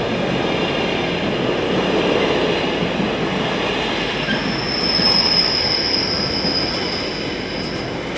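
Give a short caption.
Freight train of container flat wagons rolling through.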